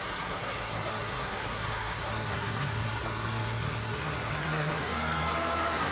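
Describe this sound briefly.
Heavy trucks in a convoy driving slowly past, their diesel engines running steadily.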